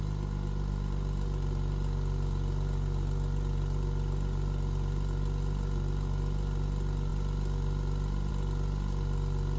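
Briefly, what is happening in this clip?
Porsche 996 Turbo's twin-turbo flat-six, built to about 1000 whp on E85 with equal-length headers, idling with a low rumble during the secondary air injection phase of a cold start.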